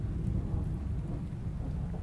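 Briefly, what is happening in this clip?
Steady rain with rolling thunder.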